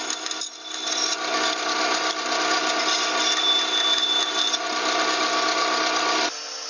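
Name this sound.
belt grinder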